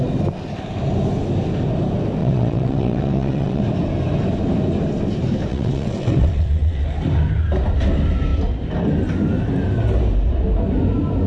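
Big Thunder Mountain Railroad mine-train roller coaster running on its track: a loud, steady rumble and clatter of the train's wheels. The rumble grows deeper about six seconds in.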